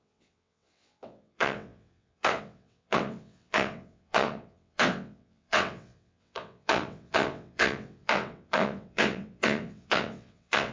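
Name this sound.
mallet, jointer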